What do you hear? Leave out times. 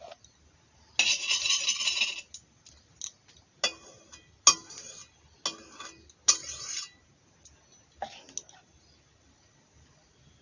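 A spoon clinking and tapping against metal and glass kitchenware as ghee is added to a pan of hot oil, with scattered light knocks and two short bursts of hiss.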